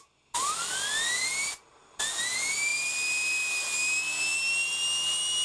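Compressed-air blow gun hissing in three blasts, short, longer, then long, spinning up the turbine rotor of a dismantled aircraft turbo-cooler. A high whine climbs in pitch during each blast as the rotor speeds up, dipping slightly in the brief pauses and rising to its highest in the last, longest blast.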